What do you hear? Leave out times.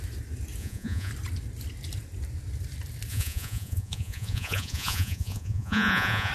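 Crackling and rustling of dry reeds and a wet cast net as a fish is worked free of the mesh by hand, many small irregular clicks over a steady low rumble.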